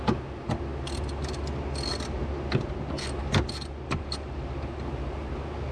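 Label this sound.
hand tool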